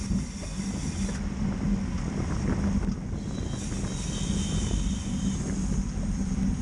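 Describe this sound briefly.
Wind rushing over an action camera's microphone, mixed with the tyre rumble of a road bike riding in a pack at about 24 mph. A steady noise with no pauses.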